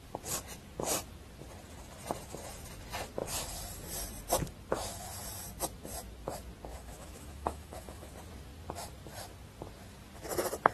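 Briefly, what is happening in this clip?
Wooden graphite pencil scratching faintly on paper in short strokes, with brief pauses between them.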